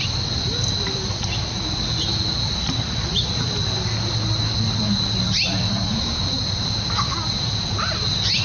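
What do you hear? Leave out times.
Insects trilling steadily on one constant high note, with a few short falling chirps now and then.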